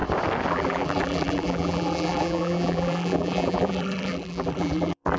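Rally car engine running hard under acceleration, its note climbing and stepping in pitch as it pulls away, over heavy wind buffeting on the microphone. The sound cuts out briefly near the end.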